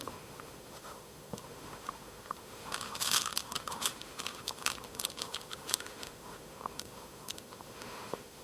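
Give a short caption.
A small dog eating candy sprinkles out of a drinking glass, licking and chewing with a string of sharp crunches and clicks.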